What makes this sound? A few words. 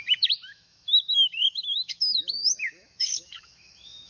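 magpie-robin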